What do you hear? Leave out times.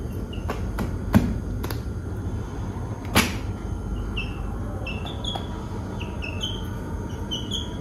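Young chickens peeping: short, high, slightly falling notes repeated irregularly, with a few sharp clicks.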